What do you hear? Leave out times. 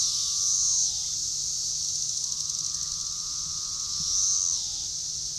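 Loud chorus of 17-year periodical cicadas.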